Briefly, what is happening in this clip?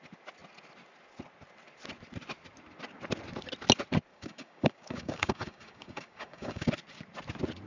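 Irregular clicks, taps and light knocks of hand-stitching a leather knife sheath on a worktable, as the leather and small tools are handled, picked up and set down.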